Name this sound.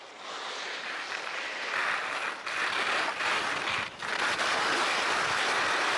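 skis on snow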